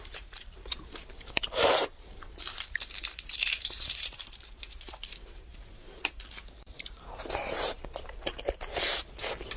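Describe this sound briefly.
Close-miked peeling and eating of braised eggs: shell crackling and tearing as it is picked off, mixed with chewing and wet mouth sounds.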